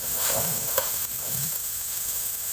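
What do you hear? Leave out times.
Chopped chillies and garlic sizzling in a metal wok, with a metal spoon stirring and scraping and clicking against the pan.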